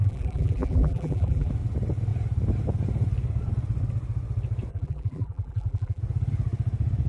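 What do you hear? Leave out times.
Motorcycle engine running steadily while riding along a bumpy dirt forest track.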